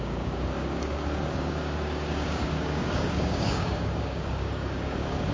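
Street traffic ambience: a steady low rumble of motorbikes and cars running on the road.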